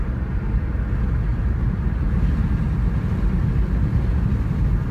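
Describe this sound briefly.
Steady low road and engine rumble of a car driving at cruising speed, heard from inside the cabin.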